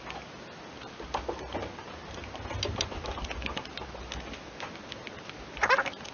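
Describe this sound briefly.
A screw being driven by hand with a screwdriver through a plastic reel's hub into a wooden dowel: small clicks and scrapes of the tool and parts.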